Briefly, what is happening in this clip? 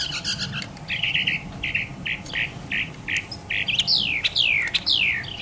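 Wild songbirds singing.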